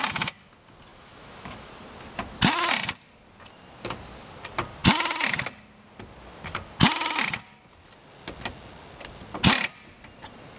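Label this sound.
impact wrench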